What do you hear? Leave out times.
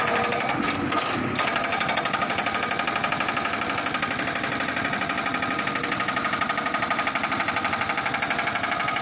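Hydraulic rock breaker on a Manitou MBL 745 HT S backhoe loader hammering on a boulder: a rapid, even pounding over the running diesel engine.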